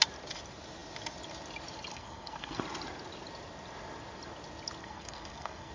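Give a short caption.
Liquid being poured and handled, with scattered light clicks and knocks.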